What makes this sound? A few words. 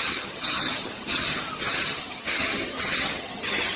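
cicada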